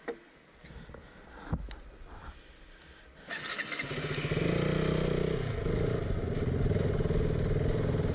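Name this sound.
vehicle engine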